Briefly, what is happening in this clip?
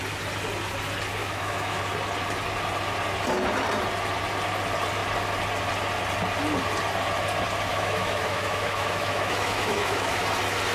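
Broth with mackerel and vegetables simmering and sizzling in a nonstick frying pan, the bubbling growing steadily louder. A plastic spatula stirs it, with a few short knocks and scrapes against the pan.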